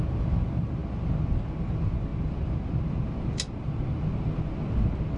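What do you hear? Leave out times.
Boeing 787-9 on its takeoff roll at takeoff thrust, heard from the cockpit: a steady low rumble of the engines and the wheels on the runway.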